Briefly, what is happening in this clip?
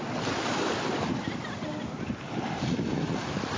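Waves washing ashore, with wind buffeting the microphone.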